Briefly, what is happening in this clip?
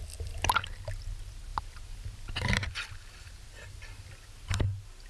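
Muffled water noise from a camera held under the sea: a low rumble with scattered knocks and clicks.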